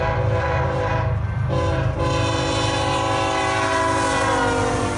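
Locomotive air horn sounding a chord of several tones over a low rumble, with brief breaks about two seconds in; the chord sags slightly in pitch near the end.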